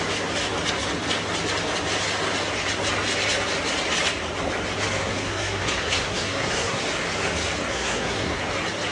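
Professional pet dryer (groomer's blower turbine) running steadily: a loud rush of air through the hose nozzle that flutters as it is worked over the dog's damp coat, over a low motor hum.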